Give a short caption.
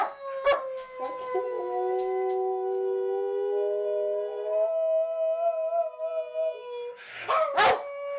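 A Doberman howling in long held notes while a man howls along with it, the two voices holding different pitches at the same time.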